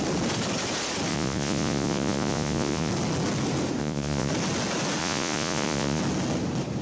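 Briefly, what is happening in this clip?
Fireworks firing at close range: a dense, continuous barrage of bangs and blasts.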